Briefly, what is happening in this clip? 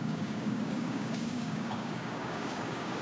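Steady roar of a busy commercial kitchen.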